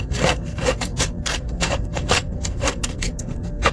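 Knife and fork cutting roasted chicken into small pieces, the blade tapping down through the meat onto the board in a quick, irregular run of sharp clicks.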